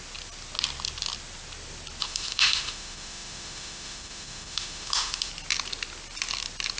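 Small handling noises in a quiet room: scattered sharp clicks and crinkles, about ten of them, with the loudest click a little over two seconds in.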